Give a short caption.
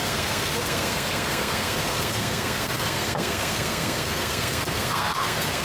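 Steady hiss of rain.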